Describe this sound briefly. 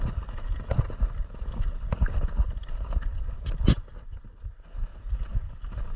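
Downhill mountain bike ridden fast over a rocky dirt trail: a constant clatter and rattle of tyres and bike over rocks and roots, with a couple of sharp knocks from hard hits.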